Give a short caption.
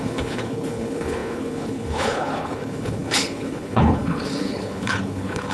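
A few short knocks and clicks over a steady low hum.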